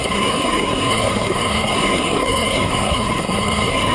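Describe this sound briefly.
Helicopter in flight heard from a camera mounted on its exterior: a loud, steady engine-and-rotor drone with a constant high whine over a rushing noise.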